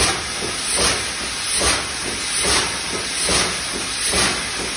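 25-horsepower double-acting stationary steam engine running, its steam hissing out in a regular chuff about every 0.8 seconds.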